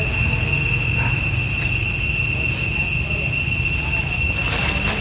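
Steady high-pitched drone of insects, with a brief crinkling of a plastic bag handled by a young macaque near the end.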